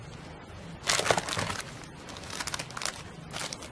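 Clear plastic bag crinkling as it is handled, in irregular rustling bursts that start about half a second in, with scattered small crackles after.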